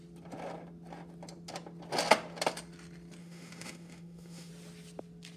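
Small toy monster truck clattering and rolling on a tile floor as a hand pushes and sets it down, with a quick cluster of sharp knocks about two seconds in. A steady low hum runs underneath.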